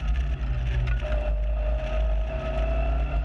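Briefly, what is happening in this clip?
Caterham Seven 1.6 Supersport's engine heard from the cockpit at track speed, rising in pitch through the gears and dropping sharply at each upshift several times, with wind rushing over the open car.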